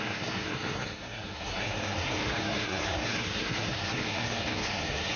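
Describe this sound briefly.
Freight train wagons rolling past close by: a loud, steady rumble of steel wheels on the rails.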